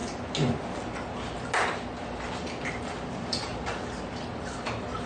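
Scattered small clicks and taps of tableware during a meal, with one sharp click a little over a second in.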